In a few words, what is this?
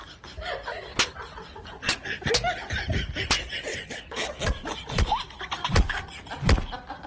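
slap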